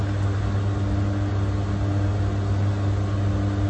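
Induction cooktop running under a pot at the boil: a steady low electrical hum with a constant whir of air over it.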